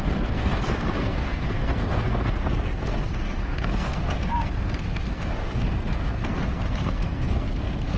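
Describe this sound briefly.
Wind rumbling on a ride camera's microphone.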